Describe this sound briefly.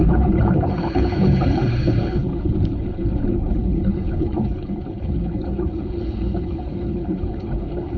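Underwater scuba breathing.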